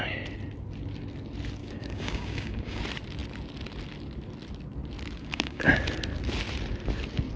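Low rumbling outdoor noise, typical of wind on a phone microphone, with scuffing handling sounds and a few sharp knocks about five and a half seconds in.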